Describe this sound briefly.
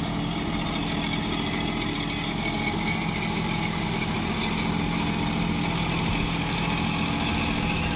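John Deere 5210 tractor's three-cylinder diesel engine running steadily under load as it hauls a roller implement through a flooded paddy field, with the tyres and roller churning water and mud.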